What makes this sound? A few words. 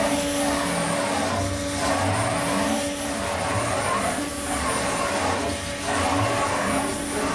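CNC router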